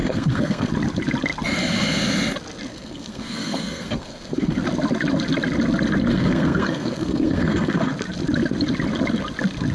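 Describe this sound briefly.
Scuba diver breathing through a regulator underwater.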